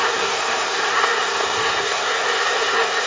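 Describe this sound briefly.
A steady hum with a constant mid-pitched tone and a high hiss.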